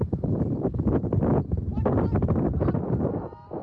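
Wind rumbling on a phone microphone, with close handling rustles and knocks and indistinct voices on a sports field.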